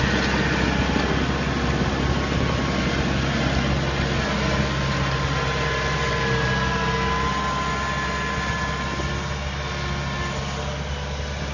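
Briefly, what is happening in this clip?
Kubota DC70 combine harvester's diesel engine running steadily as the tracked machine drives through deep paddy mud.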